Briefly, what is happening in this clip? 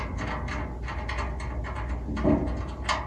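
A bolt being screwed in and a lock nut tightened inside a metal under-step storage box, making a rapid, irregular run of light metallic clicks and scrapes over a low steady rumble.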